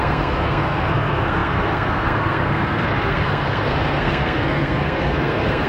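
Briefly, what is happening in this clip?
Airbus A320's twin IAE V2500 turbofan engines running steadily as the airliner rolls along the ground, a constant jet rush with a low hum.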